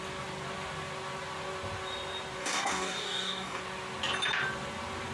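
Kitchen utensils and a plastic container being handled on a stone counter: two short clatters, about three and four and a half seconds in, over a steady low hum.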